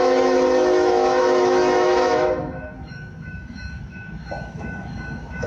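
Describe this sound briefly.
Union Pacific diesel locomotive's air horn sounding the grade-crossing signal: two long blasts.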